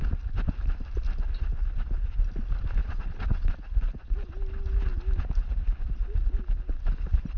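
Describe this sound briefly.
Action camera strapped to a running dog's back, jolted by every stride: a rapid, continuous pounding and rubbing of fur and harness against the camera housing.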